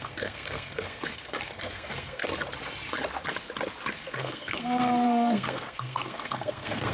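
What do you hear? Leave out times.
Water glugging and splashing out of a 5-gallon jug as it is poured into the drum of a top-loading washing machine.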